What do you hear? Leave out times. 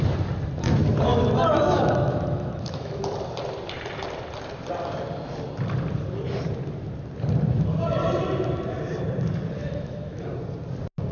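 Indoor five-a-side football in a large echoing hall.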